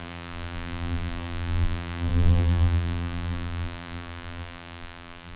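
Steady rain with thunder, a deep rumble swelling about two seconds in, the whole fading out near the end.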